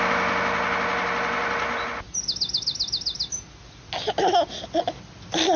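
A fire truck's engine runs steadily and cuts off suddenly about two seconds in. A quick trill of about eight rising bird-like chirps follows, then a baby giggling in two bursts near the end, the second one louder.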